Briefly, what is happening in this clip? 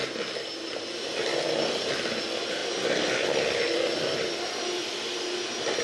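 Electric hand mixer running continuously, its beaters whirring through cake batter in a plastic jug: a loud, steady motor whine with a high tone.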